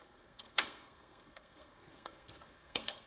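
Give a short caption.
Small metallic clicks and ticks from a hand tool being turned in a screw of the Ammco brake lathe's drum lock clamp.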